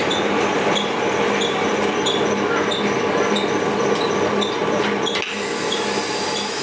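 Plastic blow-moulding machine running, a steady hum with a short squeak about one and a half times a second. About five and a half seconds in, a steady hiss of compressed air starts as the closed mould blows the plastic tube into a lota body.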